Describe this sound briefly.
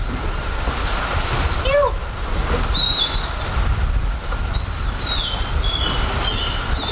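Steady low rumble of wind on the microphone, with many short, high chirping bird calls scattered over it throughout.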